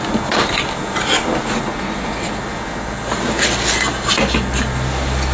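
Clicks and light knocks of a TV power-supply circuit board being picked up and turned over on the workbench, with one sharp click about half a second in and a cluster of clicks around four to five seconds. A faint low hum sets in near the end.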